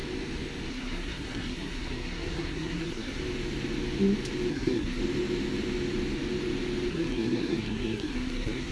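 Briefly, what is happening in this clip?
Steady cabin noise inside a Boeing 787 taxiing after landing: a dense low rumble from the engines at taxi power and the rolling airframe.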